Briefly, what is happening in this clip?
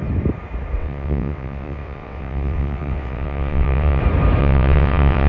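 Four-engine Airbus A380 jet airliner at takeoff power: a deep rumble with a steady whine above it, building as the aircraft rolls and climbs out.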